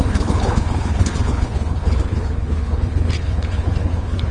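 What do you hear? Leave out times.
Small boat's outboard motor running steadily at low throttle.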